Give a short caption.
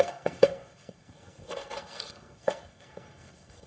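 A knife cutting a fresh lime into wedges on a wooden cutting board: several separate, irregular cuts, each ending in a knock of the blade on the board, with quieter scraping between them.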